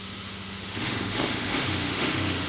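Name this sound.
ATV engine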